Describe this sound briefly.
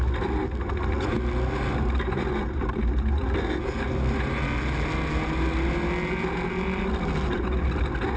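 Onboard sound of an XY 1100R 4x4 buggy's engine running hard under load, its pitch rising and falling again and again as the driver works the throttle along a rough dirt trail, with frequent knocks and a heavy low rumble.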